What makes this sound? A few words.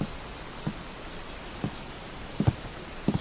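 footsteps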